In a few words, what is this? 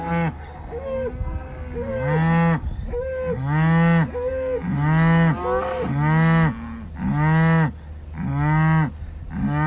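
cattle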